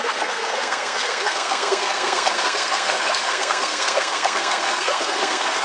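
A small woodland stream flowing and babbling over rocks, a steady rush of water.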